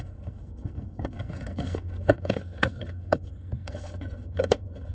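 Plastic door sill trim panel being pried loose with a trim pry tool: scraping and rattling of plastic, with several sharp clicks as its retaining tabs pop free.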